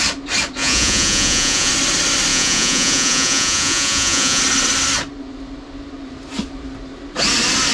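Cordless drill boring shelf-pin holes into a cabinet side panel, stopping short of going all the way through. It gives two quick blips, then runs steadily for about four seconds, blips once more, and starts another run near the end.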